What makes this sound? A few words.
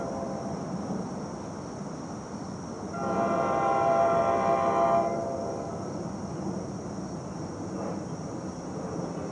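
train horn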